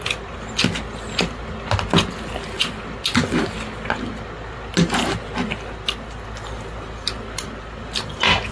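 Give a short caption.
A metal spoon scraping and clicking against a plastic takeout bowl as the last grains of rice are gathered up, with chewing in between. Short, sharp clicks come at irregular intervals.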